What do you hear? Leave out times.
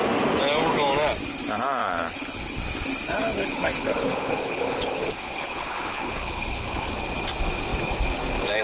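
Hot air balloon's propane burner firing.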